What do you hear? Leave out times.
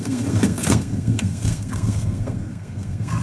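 Irregular knocks, clunks and scraping, as of gear being handled in an aluminium boat, over a steady low hum.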